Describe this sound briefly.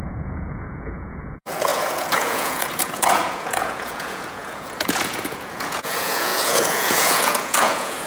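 Skateboard wheels rolling over concrete bowl transitions, a steady rumble broken by several sharp clacks and thuds of the board.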